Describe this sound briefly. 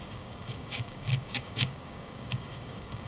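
Metal hand tools handled on a table: sharp clicks and taps.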